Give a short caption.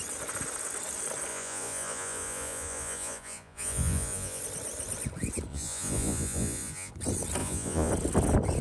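RC crawler's small electric motor and gearbox whining under throttle, first in short repeated bursts.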